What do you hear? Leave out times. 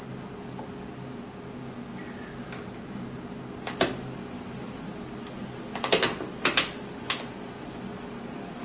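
A few sharp plastic clicks and taps as a small 3D-printed window piece is handled and pressed into the opening of a 3D-printed plastic birdhouse body, a tight press fit.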